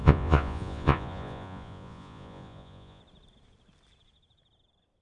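Duck hunters' shotgun volley: three shots in just over a second, the last one loudest, then the sound fades away over the next few seconds. A faint high steady tone runs on beneath it until near the end.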